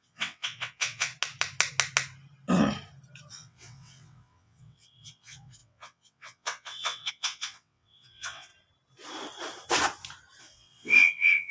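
Baby lovebird chicks calling: a fast run of short, sharp chirps, then scattered clicks and a thump, and three loud, short, high peeps near the end.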